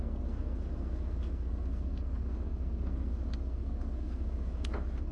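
Boat engine running steadily with a deep, even hum. A single sharp click comes near the end.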